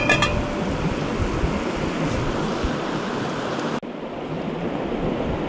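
A stainless steel cup clinks a few times with a short ring as it is set on a gas-canister camp stove. After that comes a steady rushing noise, broken by a brief dropout about three and a half seconds in.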